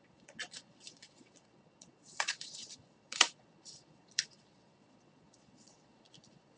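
Foil trading-card pack wrappers crinkling and cards being handled by gloved hands: scattered short crackles and clicks, the loudest about halfway through.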